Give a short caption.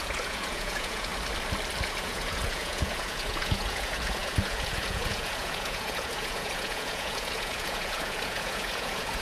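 Steady rushing of a small stream or brook, with a few light taps over it.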